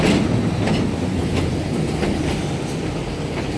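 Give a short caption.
Diesel shunting locomotive passing close at low speed: a steady engine rumble.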